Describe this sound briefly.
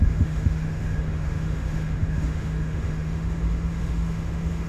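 Jet ski engine running under way.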